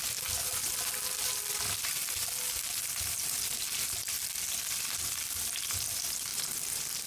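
Chunks of onion sizzling in hot olive oil with ginger-garlic paste in a non-stick frying pan, with the scrapes and taps of a silicone spatula stirring them; a sharp tap near the end.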